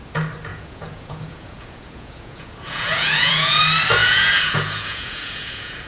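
Handheld power drill run briefly, its pitch rising as it spins up and falling as it winds down, starting about halfway through. A few light clicks and knocks come before and during the run.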